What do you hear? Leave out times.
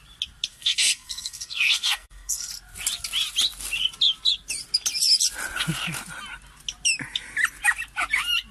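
Red-billed blue magpie calling in a wire cage: a busy, continuous run of chirps, whistled glides and harsh squawks, mixed with sharp clicks.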